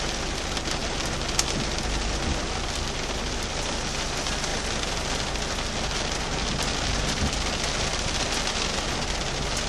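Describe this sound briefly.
Heavy rain falling on a car's windscreen and roof, heard from inside the cabin as a steady hiss.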